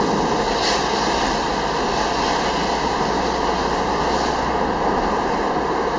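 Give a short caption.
Steady hiss of car tyres on a wet road, with a low hum of the car running, heard from inside the moving car; a few brief louder swishes stand out.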